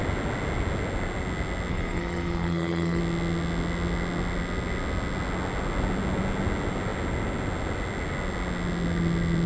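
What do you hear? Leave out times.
A 9mm foam Yak-55 RC plane in flight, heard through its onboard camera: a constant rush of wind over the microphone.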